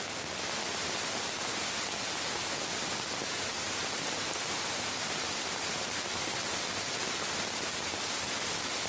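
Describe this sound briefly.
Steady rain falling, an even hiss of drops with no letup.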